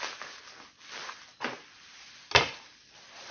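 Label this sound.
bubble wrap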